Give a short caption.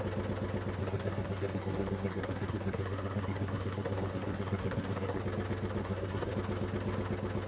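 1950 Seffle 10 hp two-stroke hot bulb engine running steadily in the boat, with an even, rapid beat of firing strokes that holds the same pace throughout.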